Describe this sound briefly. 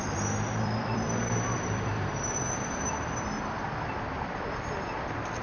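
Street traffic: vehicle engines running and cars passing with a steady low rumble.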